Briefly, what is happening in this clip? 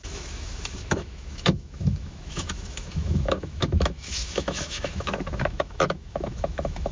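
Irregular clicks, knocks and rustling from a torque wrench and hands working at the steering shaft nut and steering wheel hub, over a low steady rumble.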